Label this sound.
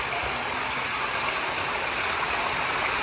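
flowing water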